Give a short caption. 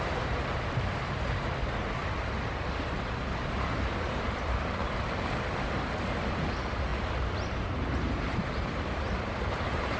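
Steady low rumble under a wash of wind and wave noise, even throughout with no single event standing out.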